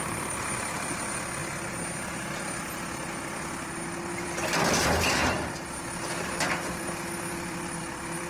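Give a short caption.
Mack LEU recycling truck's diesel engine idling steadily.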